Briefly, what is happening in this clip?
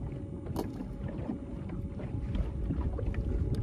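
Steady wind buffeting the microphone on an open boat, with water noise around the hull underneath. A few sharp clicks stand out.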